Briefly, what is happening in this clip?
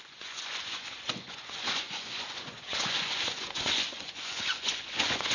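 Fabric rustling and crinkling as a foldable drawstring bag is handled and turned inside out, with many small irregular crackles.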